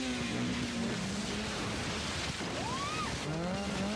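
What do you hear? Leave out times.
Car engine revving hard, its pitch rising and falling as it speeds up and slows.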